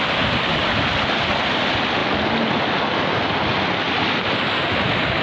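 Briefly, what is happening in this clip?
Water rushing over rocks in a shallow rocky stream's small rapids.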